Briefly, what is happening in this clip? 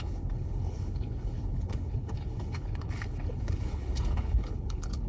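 Small clicks and rustles of food being handled in a paper tray, with chewing, over a steady low rumble of a car cabin.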